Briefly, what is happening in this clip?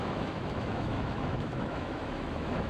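Microburst storm wind blasting across a sailboat's cockpit, heavy wind noise on the microphone mixed with rain and rough sea. The noise is a steady, unbroken rush with no let-up.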